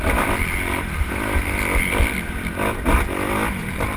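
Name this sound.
dirt bike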